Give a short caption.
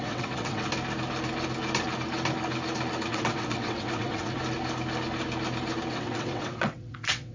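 PFAFF Synchrotronic 1229 sewing machine stitching through cloth at a steady speed.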